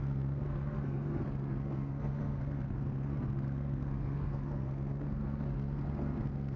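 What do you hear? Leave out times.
Boat's outboard motor running steadily at low speed, a constant low hum.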